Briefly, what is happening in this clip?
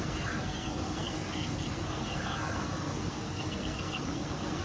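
Young chicks peeping in quick, high chirps that fall in pitch.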